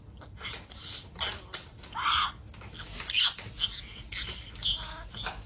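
Budgerigar chattering: a run of short chirps, clicks and warbles, including a longer warbled note a little after one and a half seconds in and a sharp, loudest chirp about three seconds in.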